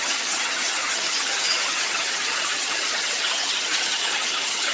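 A steady, even hiss like running water, unchanging in level.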